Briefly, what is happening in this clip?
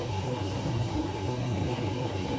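Daewoo DWD-FT1013 front-loading washing machine running: a steady motor hum with several held tones.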